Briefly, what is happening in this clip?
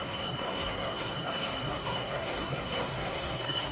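Barbed wire making machine running steadily as it twists and barbs steel wire.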